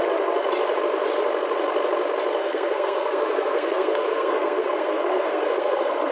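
Engine of heavy machinery (a JCB or tractor) running steadily.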